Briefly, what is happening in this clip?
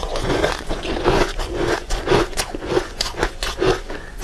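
Close-miked biting and chewing of green powder-coated blocks: dry, crackly crunches in a steady chewing rhythm, with a few sharper, louder bites.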